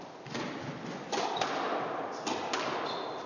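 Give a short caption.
A squash rally.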